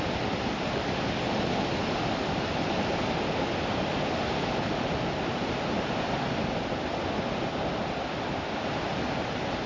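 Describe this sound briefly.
Steady road noise of a car driving: tyres on pavement and wind rushing past, an even rushing sound with no engine note standing out.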